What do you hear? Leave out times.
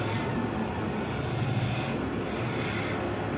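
Belt-driven wood lathe spinning a timber blank while a hand-held chisel cuts into it, a continuous rough scraping of steel on wood.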